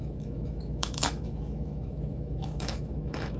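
Close-up chewing of hard homemade cornstarch bites: crisp crunches, a pair about half a second in (the loudest), then four more in the second half, over a steady low hum.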